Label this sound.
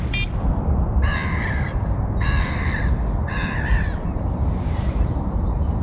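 bird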